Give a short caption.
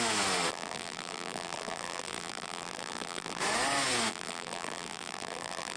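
Racing powerboat's outboard engine running with its throttle blipped.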